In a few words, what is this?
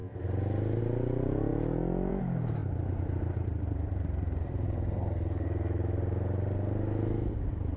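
motorcycle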